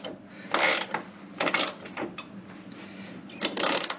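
Socket ratchet clicking in several short bursts about a second apart as a Jeep JL body-mount bolt is worked back and forth by hand to clear its threads, a bolt known to seize and break.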